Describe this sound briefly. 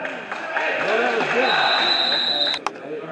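Spectators' voices and shouts echoing in a gym during a basketball game.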